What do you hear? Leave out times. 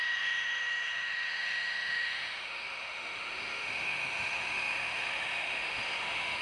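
Model train locomotives running past close by.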